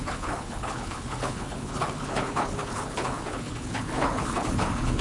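Chickens clucking in short, irregular calls, mixed with scattered drips and patter of rain. A low rumble swells near the end.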